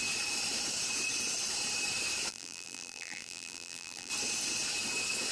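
Night insects trilling steadily at one high pitch over a faint hiss of more insects, with a single short chirp about three seconds in.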